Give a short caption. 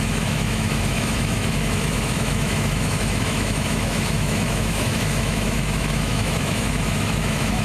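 Fire engine's diesel engine running steadily while it pumps water to the hose lines, a constant drone with a steady hum.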